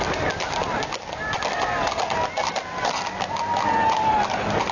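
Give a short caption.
Horses walking on asphalt, their shod hooves clip-clopping in an uneven run of clops, with people's voices over them.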